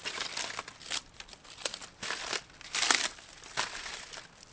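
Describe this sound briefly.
Dry outer bark of a white birch being peeled and torn from the trunk by hand, crackling and crinkling in irregular bursts as the papery strips come away.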